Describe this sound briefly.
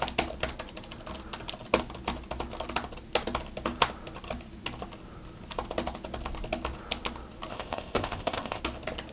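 Fast touch-typing on the MSI Stealth 15M laptop's backlit keyboard: a quick, irregular stream of light key clicks.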